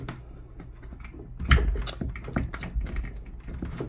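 Irregular clicks, knocks and rattles of hands fumbling a fish finder power cable connector inside a kayak's hatch, working one-handed to plug it in.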